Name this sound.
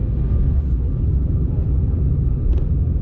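jet engine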